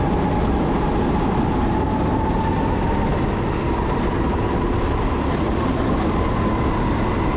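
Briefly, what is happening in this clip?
Kart engine running hard at high revs, its pitch slowly climbing and falling with the throttle.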